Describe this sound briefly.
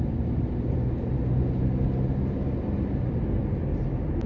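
Car driving slowly, heard from inside the cabin: a steady low engine and tyre rumble, with a faint engine hum that rises and falls a little as the speed changes.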